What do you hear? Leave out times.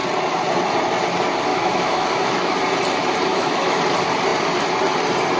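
Cotton candy machine running, its spinning head whirring steadily as pink sugar floss is spun out and wound onto a stick.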